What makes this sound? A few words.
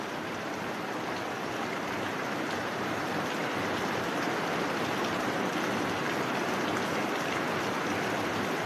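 rain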